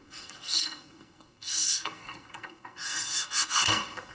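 Cleaning rod being run through a fire-damaged AR-15 barrel: three separate rubbing strokes, the last ending in a sharp knock near the end.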